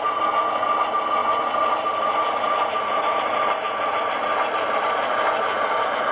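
HO scale model diesel locomotive running slowly, its onboard sound system playing a steady diesel engine sound with a constant high whine.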